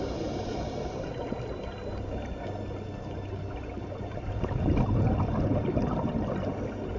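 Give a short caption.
Scuba regulator breathing picked up underwater.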